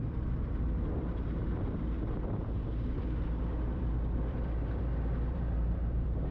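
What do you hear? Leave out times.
Truck driving at speed, heard from inside the cab: a steady engine hum with road and wind noise.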